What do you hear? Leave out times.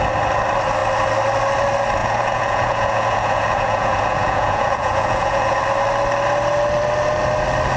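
Kawasaki Zephyr air-cooled inline-four motorcycle engine running on the road, its pitch climbing slowly as it pulls.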